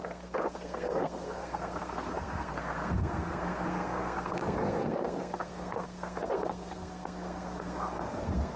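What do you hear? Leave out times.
Camcorder field sound of skateboarding on pavement.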